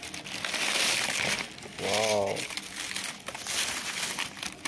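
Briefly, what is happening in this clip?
Honeycomb kraft packing paper being pulled and crumpled by hand while a parcel is unpacked.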